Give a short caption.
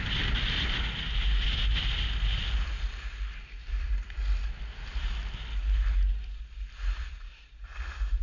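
Wind buffeting a GoPro's microphone during a ski run, a steady low rumble, with recurring hissing swells of skis scraping and sliding over the snow through the turns.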